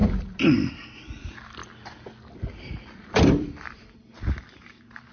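Two heavy metal thunks about three seconds apart, the rear cargo doors of a 1989 Ford E-150 camper van being shut, with a short falling squeak just after the first. Lighter footsteps on gravel fall between them.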